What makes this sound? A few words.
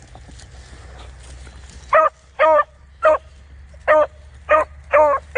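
dog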